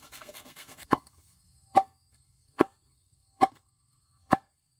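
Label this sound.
chopping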